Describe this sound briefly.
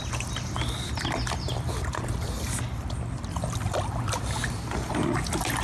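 Water sloshing and splashing in a plastic kiddie pool as pugs wade in it and one dips its face into the water after a ball: a string of small, irregular splashes.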